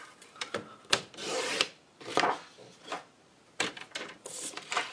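Stampin' Up! paper trimmer cutting a sheet of designer paper: the blade carriage slides along its rail through the paper, with a longer scraping stretch about one and a half seconds in. Around it come short clicks and rustling as the sheet is set in place and lifted off.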